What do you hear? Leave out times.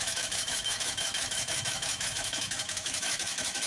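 Wire whisk beating liquid to a froth in a stainless steel saucepan, the wires striking the metal in rapid, even strokes.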